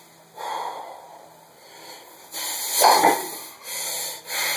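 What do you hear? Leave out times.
Forceful breathing and straining grunts of a man lifting a plate-loaded wooden strongman log.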